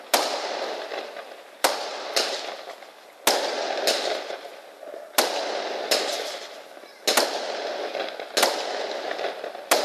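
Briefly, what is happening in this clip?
Fireworks going off in a steady barrage.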